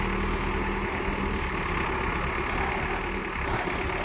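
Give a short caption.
Preet 6049 tractor's diesel engine working under load as the tractor, bogged down to its axles in mud, tries to pull itself out.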